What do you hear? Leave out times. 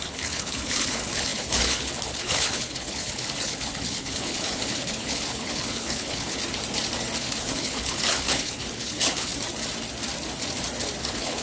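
Steady store background hum with a shopping cart rolling, and a few sharp clicks and rattles now and then from the cart.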